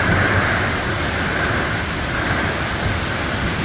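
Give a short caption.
Severe thunderstorm.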